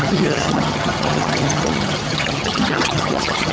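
Sea water lapping and splashing against a camera held at the surface by a swimmer, with many small irregular splashes and one louder splash about two and a half seconds in.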